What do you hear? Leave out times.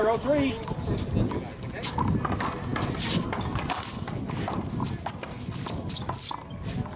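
Irregular sharp knocks of a paddleball game: the ball striking paddles, the wall and the concrete court. People's voices talk throughout.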